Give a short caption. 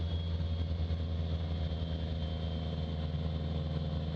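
Fishing boat's engine running steadily under way.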